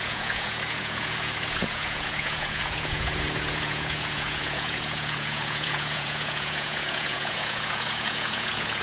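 Small rock waterfall in a backyard pond: water trickling and splashing steadily over the stones into the pond.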